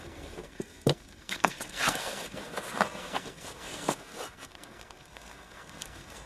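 Rustling fabric and scattered clicks and knocks from handling a dog's fabric car-seat cover and leash, most of them in the first half.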